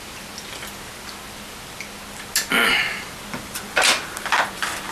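Aluminium soda can being drunk from and then set down on a wooden desk. A click and a short breathy sound come about halfway through, then a sharp knock a little later as the can meets the desktop, and a few lighter knocks after it.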